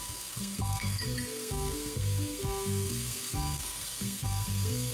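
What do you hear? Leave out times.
Diced bacon, calabresa sausage, garlic and freshly added chopped onion sizzling in rendered fat in a large stainless steel pot, a steady frying hiss. A few sharp clicks of a spoon knocking against the bowl and pot rim.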